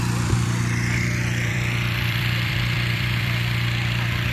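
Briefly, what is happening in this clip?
A small engine runs steadily with an even hum.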